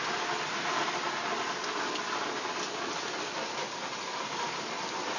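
Steady rain falling on leafy trees: an even, continuous hiss.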